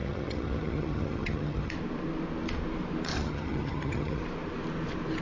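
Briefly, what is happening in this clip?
Scattered sharp clicks and snaps as the stitching threads of an old, brittle leather knife sheath are cut open with a utility knife.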